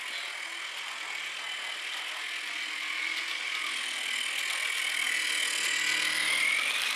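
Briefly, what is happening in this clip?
Jouef HO-scale Picasso railcar model's electric motor and gears whining and rattling as it runs on the track, the whine rising and falling with speed.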